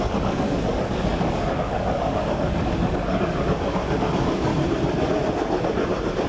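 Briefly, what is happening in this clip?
The steam whistle of Norfolk & Western 4-8-0 locomotive No. 475 blowing the grade-crossing signal.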